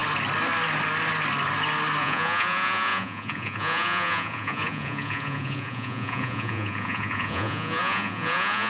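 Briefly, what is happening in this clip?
VW Polo 16V's 1.4-litre four-cylinder engine at racing revs, heard from inside the stripped cabin, the revs repeatedly climbing and falling as the driver lifts and gets back on the throttle.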